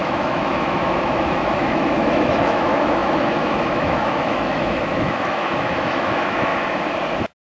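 Jet engines of an Airbus A319-111 (CFM56 turbofans) running steadily as the airliner moves along the runway. The sound cuts off suddenly near the end.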